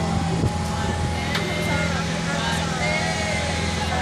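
An outrigger boat's engine running with a steady low drone, under the background chatter of passengers' voices.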